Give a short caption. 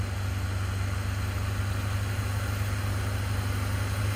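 Deutz-Fahr Agrotron X720 tractor's six-cylinder diesel running steadily under load while pulling a rotary tiller through the soil, a deep, even drone that grows gradually louder as the tractor approaches.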